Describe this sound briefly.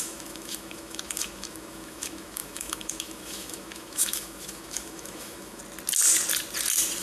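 Glossy slime being squeezed, stretched and pressed by hand, giving sharp wet clicks and pops at irregular intervals.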